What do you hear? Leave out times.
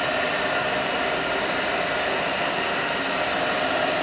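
Chinese CNC lathe turning a cast aluminium part under flood coolant.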